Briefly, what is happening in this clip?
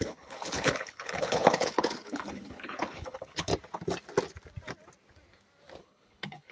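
Scrambling over rock: shoes scuffing and crunching on gritty rock and loose gravel, with many sharp clicks and knocks.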